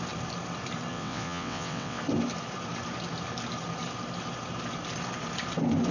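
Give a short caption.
Kitchen faucet running steadily into a sink while green citrus fruit is washed by hand under the stream.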